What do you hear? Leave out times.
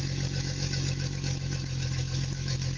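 2004 Mercury 225 EFI four-stroke outboard idling steadily at an even pitch.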